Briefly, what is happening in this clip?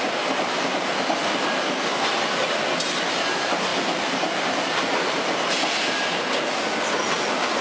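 Steady mechanical din of spot welding machines for wire fan guards at work, full of rapid clicks.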